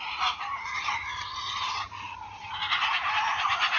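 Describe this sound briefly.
Blue heron nestlings begging noisily for food while being fed.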